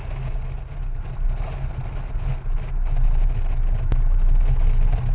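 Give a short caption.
Steady wind rush on the camera microphone over the Honda Gold Wing GL1800's flat-six engine, riding at road speed. The sound is a constant heavy low rumble.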